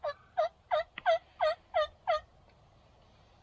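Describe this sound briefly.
Turkey calling.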